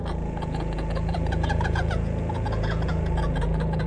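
A motor vehicle's engine idling steadily: a low hum with rapid ticking over it.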